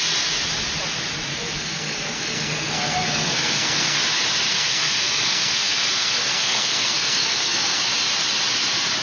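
Steam hissing steadily and loudly from a GWR Hall-class 4-6-0 steam locomotive.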